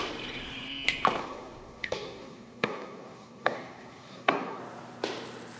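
Footsteps on a hard floor at a steady walking pace, each step sharp and echoing, over a low steady hum. A high thin tone comes in near the end.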